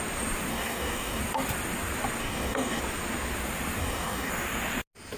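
Two sharp knocks a little over a second apart as a green bamboo tube is handled and set on the ground, over a steady drone of forest insects with a thin high tone. The sound drops out for a moment near the end.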